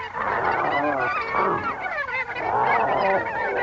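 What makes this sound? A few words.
animal calls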